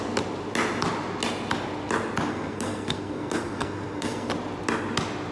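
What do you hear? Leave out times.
Baseballs thrown overhand against a wall and caught in a leather glove.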